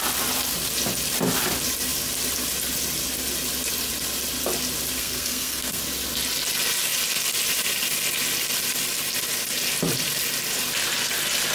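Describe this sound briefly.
Chicken, onions and spices sizzling in a non-stick pot, stirred now and then, with the spoon knocking and scraping against the pot several times.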